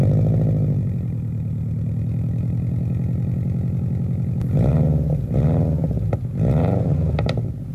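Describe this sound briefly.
Rebuilt Subaru EJ207 turbo flat-four through a 3-inch Blitz exhaust, heard from behind the tailpipe.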